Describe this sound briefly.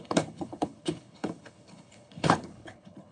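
Irregular clicks, taps and rattles of wires, plastic connectors and the plastic fluid tank being handled and pulled loose inside a fog machine's sheet-metal case.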